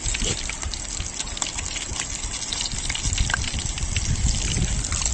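Steady rush of river water flowing, with small trickles and splashes.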